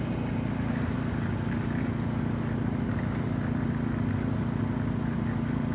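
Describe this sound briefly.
Small gasoline engine running steadily at a construction pour, powering a malacate (motorised winch hoist) for lifting concrete.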